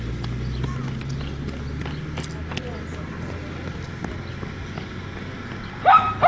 Dubingiai, Lithuania, crossroads (quarantine days)
the crossroad of little Lithuanian historical town...life is going on.